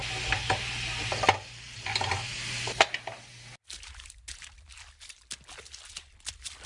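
Chicken tenders going onto the hot plates of an OptiGrill contact grill with a hiss of sizzling and the rustle of a plastic freezer bag, over a low steady hum. About four seconds in the sound cuts, then a run of quick ticks as seasoning is ground or shaken from a spice bottle over the meat.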